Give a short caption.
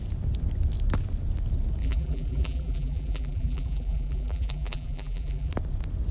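Fire crackling, with irregular sharp pops over a low steady rumble.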